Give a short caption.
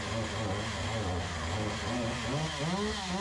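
A gas engine revving up and down over and over.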